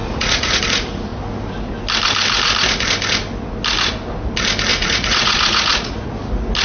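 Repeated bursts of rapid clicking or rattling, each lasting from a fraction of a second to over a second, separated by short pauses.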